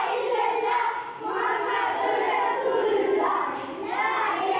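A group of children chanting and shouting together in repeated phrases, each lasting about a second and a half.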